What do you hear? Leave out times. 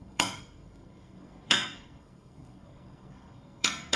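Cutlery clinking and tapping against a plate and cutting board: about nine short, sharp clinks at irregular intervals, some in quick pairs.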